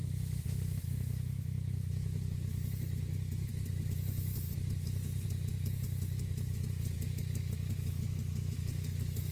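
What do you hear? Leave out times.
Yamaha Tracer 900 GT's three-cylinder engine idling steadily at a standstill.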